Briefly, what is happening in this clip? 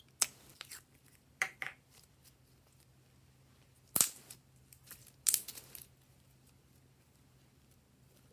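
A few sharp clicks and taps.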